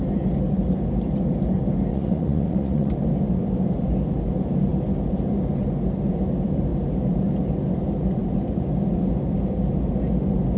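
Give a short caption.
Steady cabin rumble of an Airbus A320 taxiing slowly, heard inside the cabin by the wing, with the jet engines at low thrust and a faint high whine over the low drone. Nothing spools up in this stretch.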